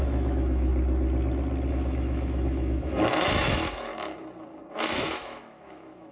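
Ford Mustang with a Corsa cat-back Extreme exhaust running at a fast, loud idle, then revved in two short blips about three and five seconds in, settling back to a lower, quieter idle.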